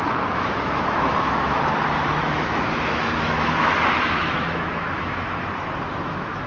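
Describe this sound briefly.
Road traffic.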